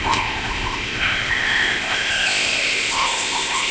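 Chickens clucking in short repeated calls, with a rooster crowing, and two sharp snips of small pruning scissors cutting ficus shoots, over a steady low rumble.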